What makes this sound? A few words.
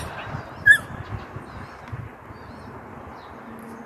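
dog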